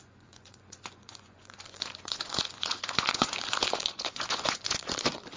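Clear plastic cellophane sleeve crinkling as it is opened and a pack of craft papers is handled inside it. It is fairly quiet with a few light clicks at first, then turns into dense, continuous crinkling a little over one and a half seconds in.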